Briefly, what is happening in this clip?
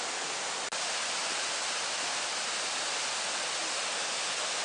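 Sable Falls, a tiered waterfall pouring over rock ledges, making a steady rushing roar of falling water.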